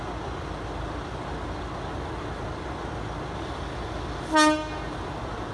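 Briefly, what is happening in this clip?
Tsugaru Railway stove train departing.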